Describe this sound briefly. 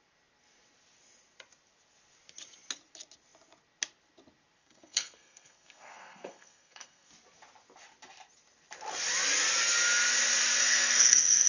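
Small hand-held rotary tool with a burr running against a metal tenor saxophone mouthpiece, grinding and shaping the metal.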